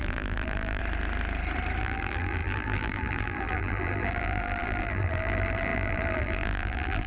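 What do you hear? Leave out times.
Go-kart engine heard onboard.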